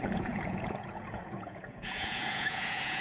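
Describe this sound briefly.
Scuba diver breathing underwater.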